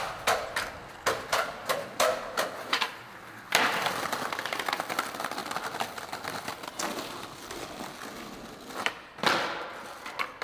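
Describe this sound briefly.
Skateboard wheels rolling over street pavement.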